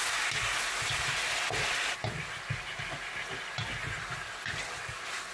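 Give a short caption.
Chicken wings sizzling in hot oil in a wok, stirred, with knocks and scrapes of the utensil against the pan.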